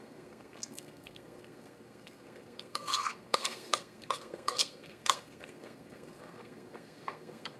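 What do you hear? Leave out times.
Chewing yogurt and granola, with a metal spoon scraping and clinking in the bowl.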